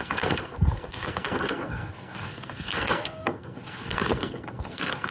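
Glossy paper pages of a Panini football sticker album being turned and handled: scattered rustles and light paper snaps, the loudest pair of snaps about two and a half seconds in.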